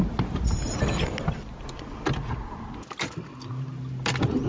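Clicks, knocks and rustles of someone settling into a car's driver's seat and handling the car key at the ignition, with a short steady hum about three-quarters in.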